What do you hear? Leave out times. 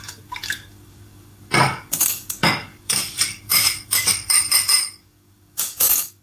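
A metal spoon scraping and knocking against the inside and rim of a drinking glass to get out thick chia-seed milk.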